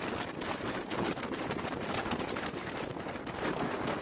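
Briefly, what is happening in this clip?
Storm-force wind buffeting the microphone over the steady rush of waves breaking across a flooded seafront road.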